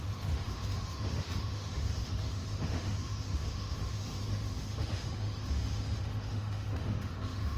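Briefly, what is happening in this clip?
Class 399 Stadler Citylink tram-train running along mainline track, heard from the driver's cab: a steady low rumble with a faint steady whine, and scattered clicks from the wheels on the rails.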